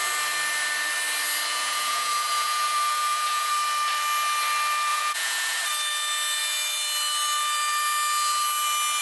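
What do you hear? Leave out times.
Steady machine whine made of several high tones.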